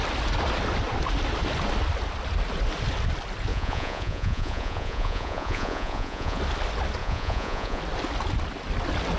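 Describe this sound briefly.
Wind on the microphone: a steady rushing noise with a low rumble that swells and eases.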